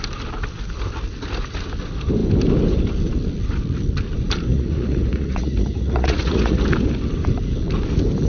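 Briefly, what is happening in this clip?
Scott Gambler downhill mountain bike rattling and clattering non-stop as it is ridden fast over roots and stones, many sharp knocks over a dense low rumble.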